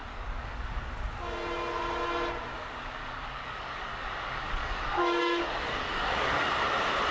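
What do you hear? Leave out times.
Long Island Rail Road M3 electric multiple-unit train sounding its horn for a grade crossing.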